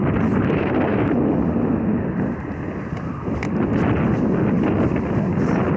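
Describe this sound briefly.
Wind buffeting the microphone.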